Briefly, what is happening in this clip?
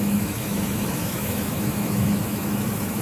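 Steady rush of wind and road noise picked up by a camera riding on a moving bicycle, with city traffic in the background.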